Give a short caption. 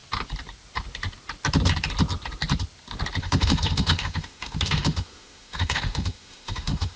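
Typing on a Rii RK100 raised-key membrane gaming keyboard with a mechanical feel: runs of key clicks with short pauses between words, ending in a fast, dense flurry of keystrokes as random keys are mashed.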